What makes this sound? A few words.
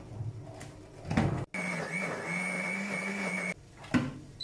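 blender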